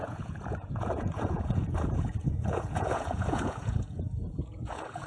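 A hooked pike thrashing at the surface close to the bank, in irregular bursts of splashing and churning water, with a short lull about three and a half seconds in.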